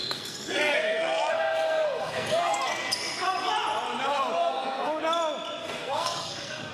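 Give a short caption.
Live basketball game sound in a gymnasium hall: a basketball dribbling on the hardwood floor amid indistinct shouting and chatter from players and onlookers, echoing.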